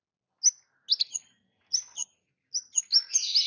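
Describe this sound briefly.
Orange-headed thrush (kemade) giving loud, sharp, high chip calls ('cit') in quick clusters, mixed with short twittering phrases.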